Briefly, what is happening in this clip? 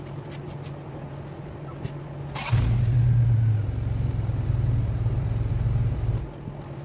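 A vehicle engine hums low and steady.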